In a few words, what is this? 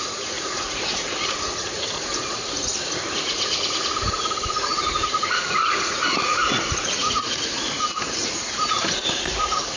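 birds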